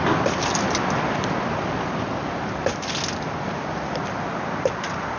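A small hatchet's blade knocking down through a raw whole chicken onto a cutting board as the bird is split down the middle for butterflying. A few sharp knocks come a second or two apart, over a steady rush of background noise.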